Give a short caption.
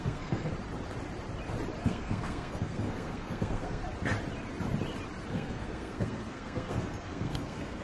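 Soft, irregular footsteps walking across the floor of a wooden covered bridge, over a steady background hiss.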